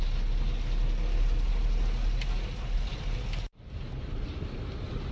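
Steady low rumble of a truck's engine and road noise heard inside the moving cab. It drops out for an instant about three and a half seconds in, then carries on.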